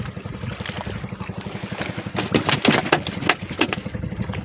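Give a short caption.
Small boat engine puttering at a rapid, even beat.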